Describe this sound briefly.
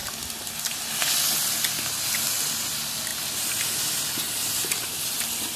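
Beef sizzling on a hot tabletop grill pan: a steady frying hiss with small ticks and pops.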